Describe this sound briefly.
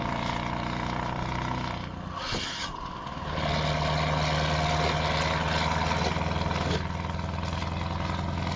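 Scania R580's V8 diesel engine running under load as the truck drives at road speed, heard from inside the cab over road noise.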